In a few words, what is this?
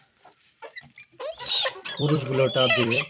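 swamphen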